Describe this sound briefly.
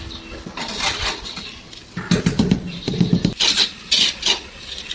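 Rubber mallet tapping bricks down into a bed of clay mortar.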